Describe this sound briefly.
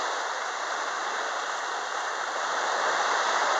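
Small sea waves breaking and washing up over sand at the water's edge.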